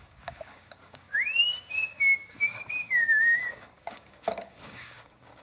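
A person whistling a short wavering tune for about two and a half seconds, starting with a quick rise and sinking at the end. Light knocks and clatter of kitchen items sound around it.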